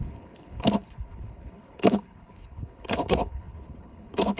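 A slow-moving train: a string of short clattering knocks, one at a time at first, then a pair, then a quick run of four near the end.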